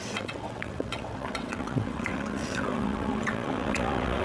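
Two people eating seblak with spoons from ceramic bowls: chewing, with scattered light clicks of spoons against the bowls. A low rumble of road traffic grows in the second half.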